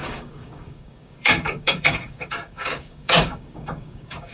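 About nine light clicks and knocks over three seconds: a plastic embroidery hoop being slid onto and seated in the hoop holder of a Brother multi-needle embroidery machine.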